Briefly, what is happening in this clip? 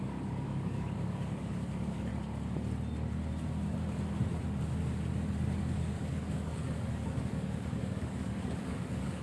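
A vehicle engine drones steadily under a constant wash of water and rain noise, heard from inside a vehicle driving through a flooded road.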